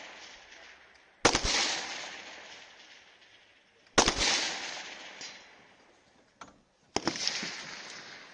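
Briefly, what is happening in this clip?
Rifle shots from a .223 AR-15-style competition rifle (Savage Arms MSR 15 Competition).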